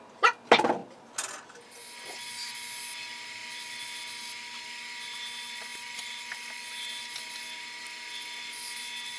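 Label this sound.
cat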